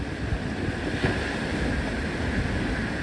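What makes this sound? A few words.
ocean waves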